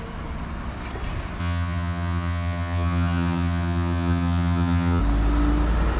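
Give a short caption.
A bus drives past close by.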